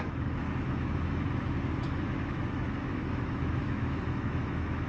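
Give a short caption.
Heavy diesel machinery engines running steadily.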